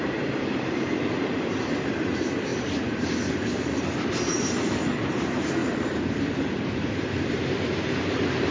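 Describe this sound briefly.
Florida East Coast freight train's cars rolling past: a steady rumble with wheel clatter on the rails.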